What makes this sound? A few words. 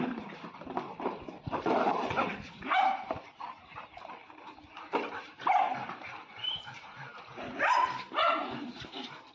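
dog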